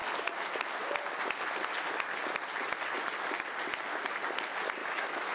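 Audience applauding in a large hall, with one pair of hands clapping close by about three times a second.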